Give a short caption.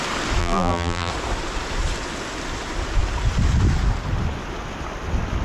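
A steady rushing noise with uneven low rumbles underneath.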